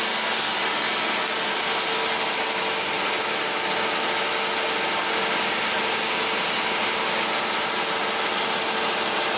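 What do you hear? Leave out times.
Machinery of a trenchless gas-pipe-laying rig, which pushes the pipe underground hydraulically, running loudly.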